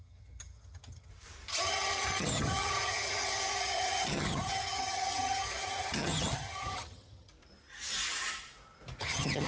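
Cordless drill driving screws through sheetrock into metal studs: the motor runs steadily for about five seconds with three sharp knocks inside it, then two shorter bursts near the end.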